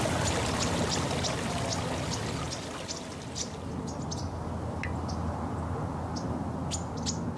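Outdoor nature ambience fading out: a steady water-like rush with short high chirps repeating a few times a second.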